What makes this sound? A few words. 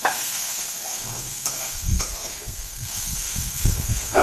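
frying food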